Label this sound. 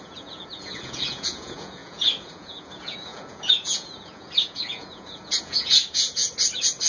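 parakeet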